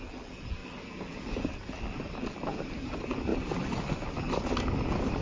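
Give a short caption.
Mountain bike ridden fast down a dirt forest trail: tyres rolling over packed earth and roots, with the bike knocking and rattling over bumps.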